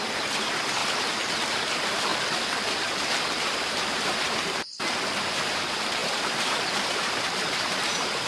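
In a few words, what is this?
waterfall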